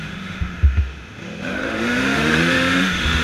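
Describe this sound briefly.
Motocross bike engine revving up hard and falling off again, over and over, as it is ridden through gears and corners, heard from an on-board action camera with constant buffeting and knocks on the microphone.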